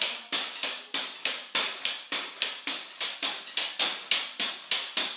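Pogo stick bouncing steadily on a concrete floor: a sharp knock-and-rattle of the tip and spring with each landing, about three a second.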